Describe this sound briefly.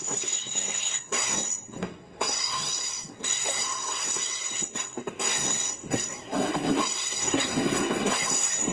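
Northern passenger trains running over the lines at the platform end, their steel wheels squealing in high ringing tones with repeated sharp clicks over rail joints.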